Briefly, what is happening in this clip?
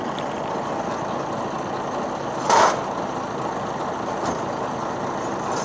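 An engine running steadily.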